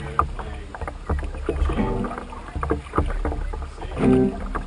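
Wooden rowing boat being rowed with two pairs of oars: irregular knocks and clunks of the oars working in their oarlocks, with blade splashes and water moving along the hull.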